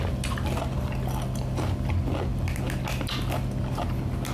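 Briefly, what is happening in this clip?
Close-up eating sounds: a spoon clinking and scraping on plates and bowls, with scattered small clicks and chewing, over a steady low hum.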